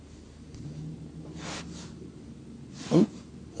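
A quiet pause with a man's breath, likely through the nose, about halfway through. A short voiced sound comes near the end, just before he speaks again.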